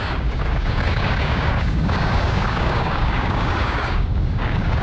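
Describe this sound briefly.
Wind buffeting the microphone of a camera carried by a skier going downhill, a steady low rumble.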